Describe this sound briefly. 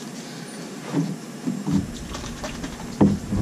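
Handling noise on a wooden workbench as disposable gloves go on and a jar of leather balm is picked up and worked: a quiet stretch with a few faint clicks.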